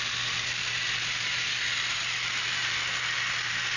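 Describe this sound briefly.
Battery-operated TrackMaster toy train engine running along plastic track: a steady whirring, rattling drone of its small geared motor and wheels, with a steady low hum underneath.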